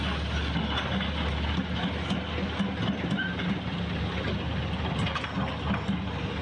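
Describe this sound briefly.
Diesel engine of a Hitachi excavator running steadily as it digs and loads soil into a dump truck: a strong low drone, with scattered knocks as soil and rock drop into the truck bed.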